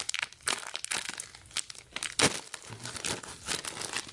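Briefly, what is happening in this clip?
Thin plastic shopping bag and plastic product wrappers crinkling and rustling continuously as they are handled and pulled open by hand.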